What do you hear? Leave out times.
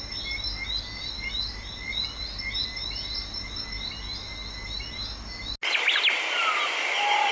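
Forest ambience recording: a dense chorus of short, rapidly repeated chirps over a steady high hum.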